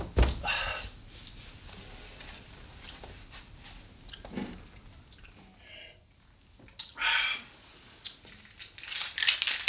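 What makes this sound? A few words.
door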